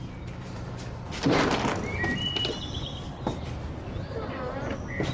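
A brief loud thump about a second in, then birds chirping outside in short high notes.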